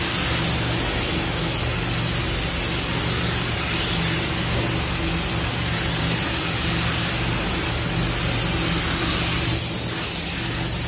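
Gravity-feed paint spray gun spraying topcoat: a steady hiss of compressed air and atomised paint, with a steady low hum beneath.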